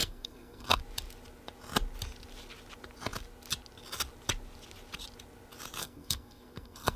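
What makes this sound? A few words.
knife carving wood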